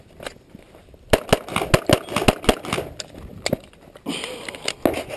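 Handgun fired rapidly at targets, starting about one and a half seconds in: roughly ten sharp shots, mostly in quick pairs, with a pause of about a second before the last pair.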